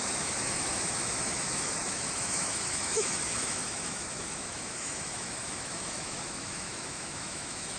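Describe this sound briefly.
Sea surf breaking and washing among the rocks of a rocky shore.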